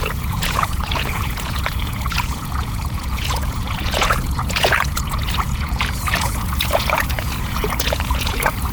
LAiguillon-sur-Mer, France - The sea
Recording of the sea at the end of the Pointe d'Arçay, a sandy jetty.
24 May, 08:30